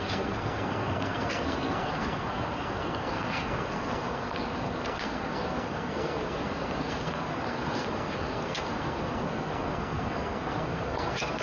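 Steady outdoor background noise with faint bird chirps. Near the end, a few sharp taps, typical of a tennis ball being bounced on the court.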